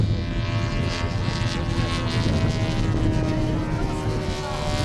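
Saito FA-200R3 three-cylinder radial four-stroke engine of a radio-controlled September Fury racer running in flight overhead. It is a steady engine drone whose pitch shifts slightly as the plane moves.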